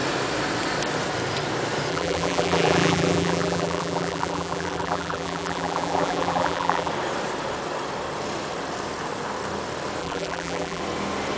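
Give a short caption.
Street traffic: about five or six vehicles pass one after another, each swelling up and fading away, over a steady low engine hum.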